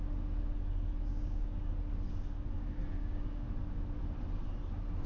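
Cabin noise inside a moving route bus: a steady low engine drone and road noise, with a steady hum held at one pitch.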